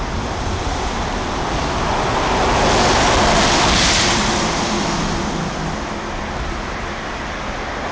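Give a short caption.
Continuous road traffic noise from vehicles on the bridge roadway beside the walkway.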